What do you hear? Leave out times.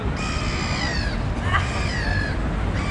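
A large bird calling with harsh, caw-like calls: a few short ones.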